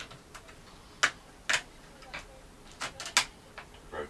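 Plastic display bezel of a Lenovo ThinkPad X230 laptop being pried off by hand: a series of sharp clicks as its retaining clips snap free. About six clicks in all, the loudest a little after a second in and again a little after three.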